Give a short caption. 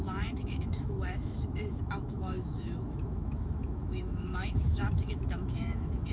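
Steady low road rumble inside a moving car, with a person's voice talking over it.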